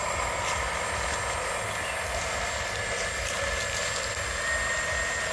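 Radio-controlled model construction trucks running: a steady whir of small motors and gears over a low rumble.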